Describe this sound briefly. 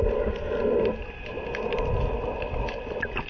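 Muffled underwater sound picked up by a camera held below the surface.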